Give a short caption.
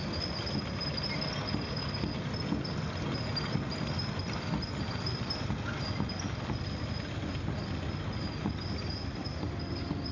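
Military vehicles driving past in a parade column: engines running and a light tank's steel tracks clattering on the pavement, with a continuous high wavering squeal over the din.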